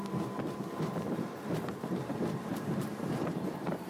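Boat running fast through wind-blown chop: wind buffets the microphone and the hull knocks on the waves again and again, over the drone of an Evinrude 115 HO G2 three-cylinder outboard.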